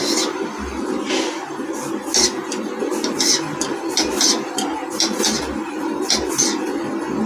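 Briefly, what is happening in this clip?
Kitchen knife cutting through a roll of layered dough and knocking on the countertop: a series of irregular sharp taps, about a dozen, over a steady low hum.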